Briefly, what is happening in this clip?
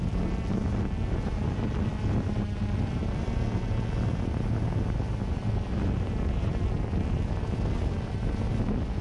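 DJI Phantom quadcopter's motors and propellers buzzing steadily, the pitch wavering up and down as the throttle changes, with wind noise on the on-board microphone.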